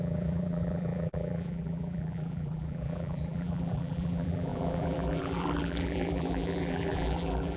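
Motorcycle engine running steadily at cruising speed, heard from the rider's camera. About halfway through, an oncoming vehicle passes, its engine and tyre noise swelling and then falling in pitch.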